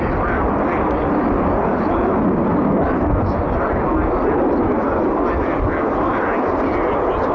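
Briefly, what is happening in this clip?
Jet noise from an F/A-18C Hornet's twin General Electric F404 afterburning turbofans as the fighter manoeuvres overhead.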